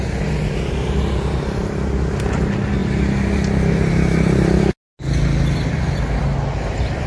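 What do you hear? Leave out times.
Steady rumble of passing road traffic.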